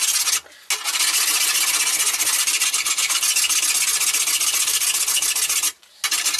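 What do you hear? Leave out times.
A hand file rasping across metal as the peened-over end of a bolt on a drill's metal cowling is filed flush. The strokes run on steadily, broken by two short pauses.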